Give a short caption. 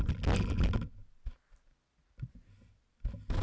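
Handling noise: rubbing and knocking on the microphone while the recording device is moved.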